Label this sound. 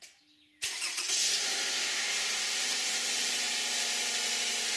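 car engine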